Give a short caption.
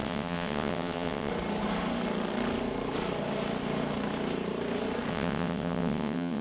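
Eurocopter EC155 twin-turbine helicopter running: a steady, dense engine and rotor noise with a thin high whine above it.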